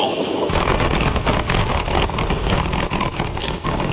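Wind buffeting an action camera's microphone on a moving road bike, together with the rattle of the bike rolling over bumpy ground; the low rumble and clatter grow much louder about a second in.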